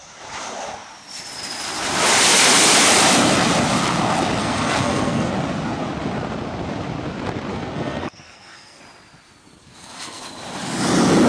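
F/A-18 Super Hornet jet engines passing low, twice: each pass swells to a loud roar with a high whine falling in pitch, and the first cuts off abruptly about eight and a half seconds in. Wind buffets the microphone.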